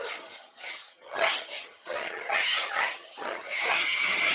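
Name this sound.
logo audio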